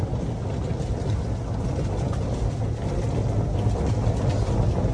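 Golf cart driving along a paved path: a steady low rumble of its tyres and running gear.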